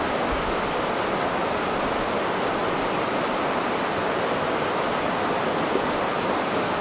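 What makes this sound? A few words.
stream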